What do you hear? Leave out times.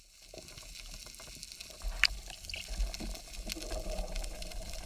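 Underwater speargun firing.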